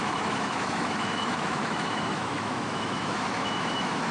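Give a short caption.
Fire pumper's reversing alarm beeping in a steady high-pitched pattern as the truck backs into its station bay, over engine and street-traffic noise.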